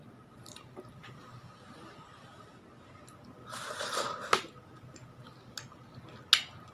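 Eating champorado, a chocolate rice porridge, with a metal spoon from a ceramic mug. There is a noisy mouthful about halfway through, followed by a few sharp clicks of the spoon against the mug.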